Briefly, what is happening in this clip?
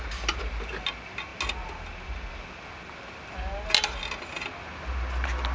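Scattered metallic clicks and clinks of steel pliers working the spring hardware on a rear drum-brake shoe, with an intermittent low rumble underneath.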